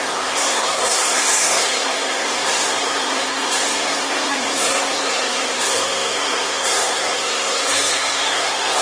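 MR150 band saw blade sharpener running: a steady motor and grinding-wheel whine, with a short grinding rasp about once a second as the wheel works the blade's teeth one after another.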